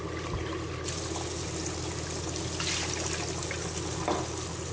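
Tap water running in a steady stream onto cooked spaghetti in a metal colander in a sink, rinsing the noodles. A single short knock about four seconds in.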